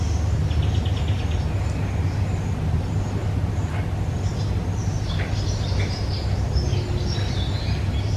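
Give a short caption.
Small birds chirping in short, scattered high calls.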